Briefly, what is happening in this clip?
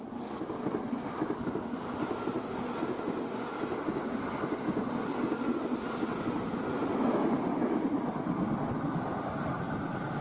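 KAI Commuter electric trains passing close by at speed, with a loud rumble and wheels clattering on the rails.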